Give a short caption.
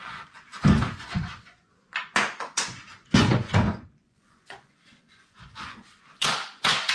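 An old wooden door jamb being pulled and broken apart by hand: irregular wood cracking, creaking and scraping.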